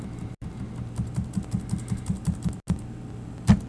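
Computer keyboard keys clicking: a quick, even run of about a dozen keystrokes in the middle, then one louder click near the end, over a low steady hum.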